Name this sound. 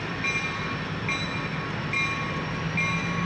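locomotive bell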